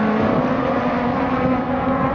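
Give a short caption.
Race car engine running at high revs, its pitch sliding slowly down as the car pulls away through the corner.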